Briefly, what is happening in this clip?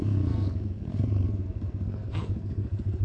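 YX 140 cc pit bike's single-cylinder four-stroke engine revving up and down as it climbs a rocky dirt trail. Stones clatter and scrape under the tyres, with a few sharp knocks.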